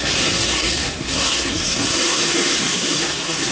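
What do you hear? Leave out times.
Small 50cc two-stroke youth motocross minibike running on the track, its engine note rising and falling as the throttle is worked.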